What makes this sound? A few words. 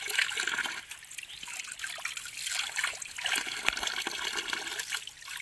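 water trickle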